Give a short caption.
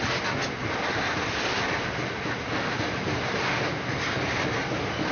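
Narrow-gauge coal train rolling steadily along the track, its wheels rumbling on the rails.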